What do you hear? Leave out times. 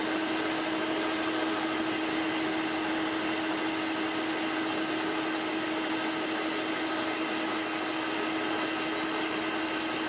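Kingston gear-head lathe running steadily at 315 RPM while the tool takes a 50-thousandths cut on a flat-belt pulley, a constant machine whine with several steady tones over the cutting noise.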